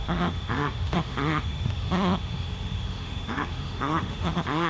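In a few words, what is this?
duck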